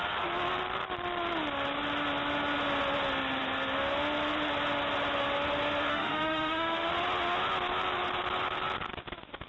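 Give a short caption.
Racing superbike engine heard onboard at high revs, its pitch rising and falling through the gears and corners.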